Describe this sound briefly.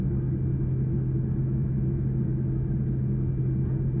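Boeing 737-200's Pratt & Whitney JT8D low-bypass turbofan engines running at taxi power, heard inside the cabin from just behind the engine. They give a steady low drone with a thin, high, even whine over it.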